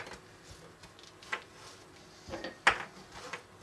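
A few light, sharp taps as small round biscuits are set down one at a time on a hard tabletop; the loudest comes about three seconds in.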